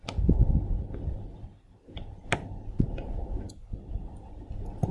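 Scattered light clicks and taps, about six over a few seconds, over a low rumbling background noise.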